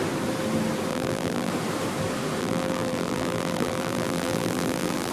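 Steady rushing hiss of a waterfall.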